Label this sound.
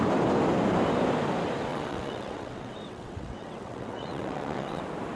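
ocean surf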